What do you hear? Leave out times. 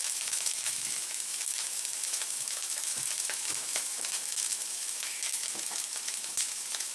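Sweet shrimp heads sizzling on aluminium foil in a frying pan as they are roasted crisp: a steady high hiss with frequent irregular small crackles and pops.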